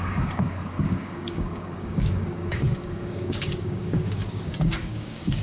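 Scattered light clicks and knocks at irregular intervals over a low steady hum.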